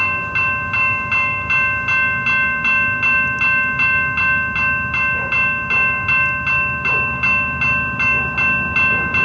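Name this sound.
train horn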